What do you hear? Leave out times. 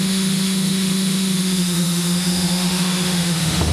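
Hexcopter's six electric motors and propellers running with a steady hum in flight, picked up close by a phone mounted beneath the craft.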